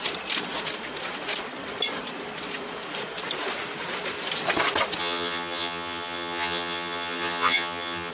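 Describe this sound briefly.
Irregular small taps, clicks and rustles of hands and a paintbrush working gouache paint onto a strip of cotton fabric on a plastic sheet, over a faint steady hum.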